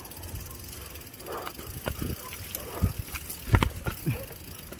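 Mountain bike rolling fast down a dirt singletrack: tyres rumbling over the ground while the bike's frame and parts rattle and knock over bumps, with the hardest knock about three and a half seconds in.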